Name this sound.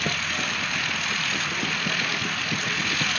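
airplane engine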